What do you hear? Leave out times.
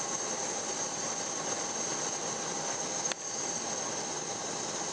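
Cessna 208 Caravan's Pratt & Whitney PT6A turboprop running while the aircraft moves on the ground, heard inside the cabin: a steady turbine whine over propeller noise.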